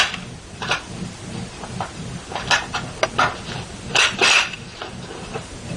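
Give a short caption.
About ten sharp clicks and clacks at irregular spacing.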